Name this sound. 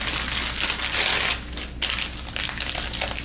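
plastic bag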